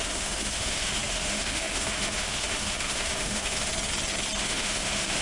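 Steady engine drone with a constant hum and a hiss of rushing air, unchanging throughout.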